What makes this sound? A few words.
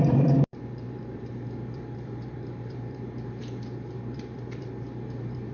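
air fryer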